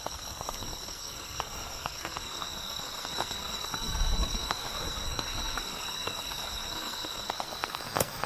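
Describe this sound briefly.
Night-time forest insects, crickets among them, trilling steadily in a high, continuous chorus, with scattered faint ticks underneath.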